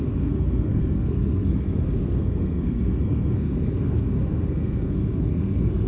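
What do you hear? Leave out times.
Steady cabin noise inside a Boeing 737-700 descending on approach: an even, deep rumble of airflow and the CFM56-7B engines, with no change in level.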